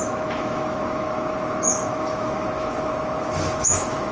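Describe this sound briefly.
Small aviary finches giving four short, high chirps spread through the moment, over a steady low hum.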